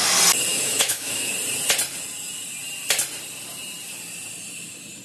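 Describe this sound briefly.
Woodworking shop sounds.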